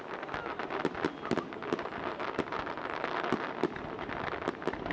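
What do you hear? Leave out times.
Aerial fireworks display: a dense, continuous barrage of shell bursts and crackling, many reports overlapping.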